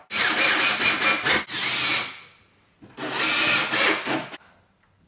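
Cordless drill driving wood screws up into a shelf board in two runs: one about two seconds long with stop-start pulses, then, after a short pause, another of about a second and a half.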